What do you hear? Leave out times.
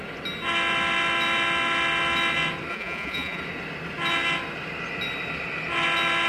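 Sound-equipped HO scale Burlington E-unit diesel locomotive sounding its horn long, long, short, long, the grade-crossing signal, over its running diesel engine.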